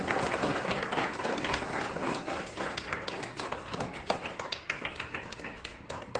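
Audience applauding: many hands clapping at once, thinning out and stopping near the end.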